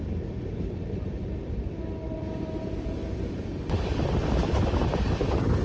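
Passenger train coach running at speed with a steady rumble of wheels on track. About three and a half seconds in it suddenly gets louder and rougher, with wind buffeting the microphone, as the sound comes from the open doorway beside the coach.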